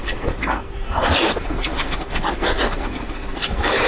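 Close-miked ASMR eating sounds from a mouth working on soft jelly snacks: repeated wet clicks and smacks, with one longer breathy slurp about a second in.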